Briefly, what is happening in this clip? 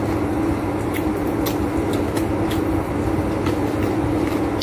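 A steady mechanical hum with faint scattered clicks and crackles from crispy fried chicken being eaten and a paper box being handled.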